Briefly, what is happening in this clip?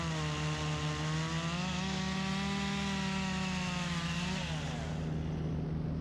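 Chainsaw cutting through a Canary Island pine limb, its pitch rising and falling as it loads in the cut.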